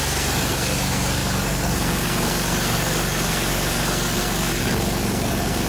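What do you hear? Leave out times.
Escort Steeltrac 15 hp mini tractor's diesel engine running steadily under way at road speed. The sound is loud, with vibration and rattle, as heard from the driver's seat.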